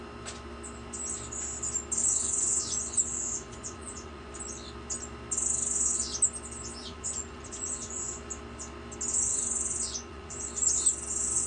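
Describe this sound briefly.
Small finches singing in an aviary.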